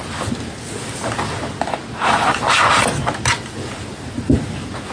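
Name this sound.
cardboard box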